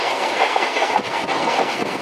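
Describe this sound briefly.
Freight train of open gondola wagons rolling past at close range, a steady rumble with wheels clacking over the rail joints.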